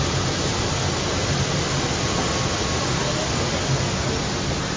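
Steady, loud rushing noise from a parked Airbus airliner at the gate, with a low hum underneath.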